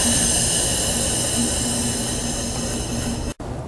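Dry air holding charge hissing out of a Copeland X-Line condensing unit's just-opened brass service valve. The hiss fades steadily as the pressure bleeds down, then cuts off suddenly near the end.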